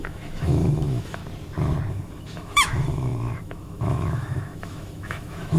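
Poodle–Bedlington terrier cross dogs growling in short bouts while tugging at a plush toy, play growling. About three seconds in, the toy's squeaker gives one short, sharp squeak.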